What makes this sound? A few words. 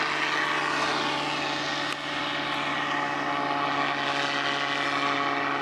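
powered parachute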